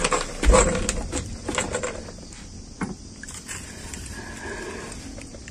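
Knocks and clicks from an iron rod being pushed and poked into a small wood fire to heat it, busiest over the first three seconds, then the fire burning more quietly.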